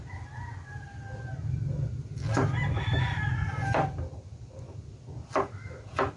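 A rooster crows twice, the second crow louder and fuller. A kitchen knife slicing potatoes strikes a cutting board in sharp knocks, four of them in the second half.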